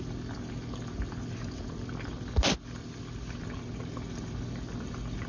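Breaded cube steaks deep-frying in a pot of hot oil: a steady low bubbling sizzle with faint crackles. About two seconds in there is one short, loud thump.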